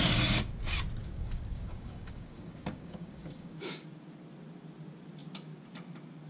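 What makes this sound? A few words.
cordless drill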